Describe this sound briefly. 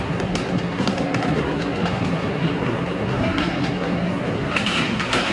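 Corridor ambience of indistinct voices and footsteps.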